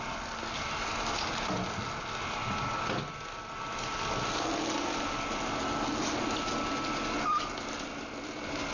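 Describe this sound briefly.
Cryogenic liquid sizzling and boiling off in an open dewar as a cold sample holder is dipped in and lifted out, with scattered metallic clicks and knocks from handling the apparatus.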